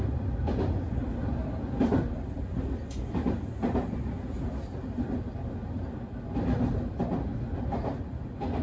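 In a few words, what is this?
train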